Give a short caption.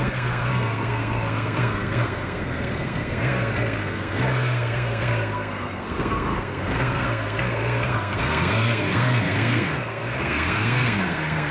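1994 Yamaha Blaster 200's single-cylinder two-stroke engine running under load on a ride, its pitch changing in steps with the throttle and gears.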